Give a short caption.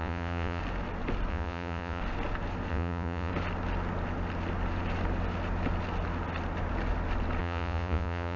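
Car driving: a steady low engine hum over road noise.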